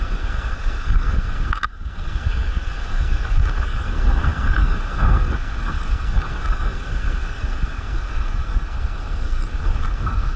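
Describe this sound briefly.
Wind buffeting a camera microphone, a steady low rumble.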